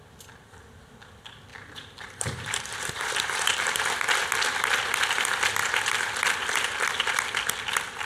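Audience applauding: a few scattered claps at first, swelling into steady applause about two and a half seconds in, then stopping about a second before the end.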